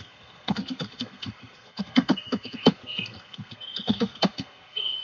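Typing on a computer keyboard: a quick, irregular run of key clicks that thins out near the end.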